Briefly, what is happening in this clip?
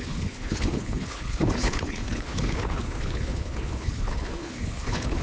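Wind buffeting an action camera's microphone on a fast mountain-bike descent, with tyres rolling on loose, dry dirt and short knocks and rattles from the bike over bumps and jumps.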